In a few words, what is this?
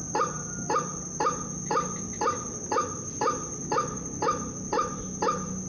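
bird lure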